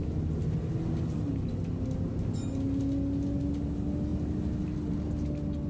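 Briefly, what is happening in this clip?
Alexander Dennis Enviro400 diesel double-decker heard from inside the lower deck.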